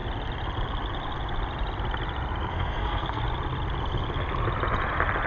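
A Ford F-150 race truck approaching from a distance, its engine a low steady rumble that grows louder a little over four seconds in.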